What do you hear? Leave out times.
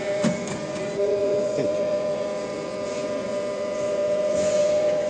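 Bag feeder, conveyor belt and thermal transfer overprinter running.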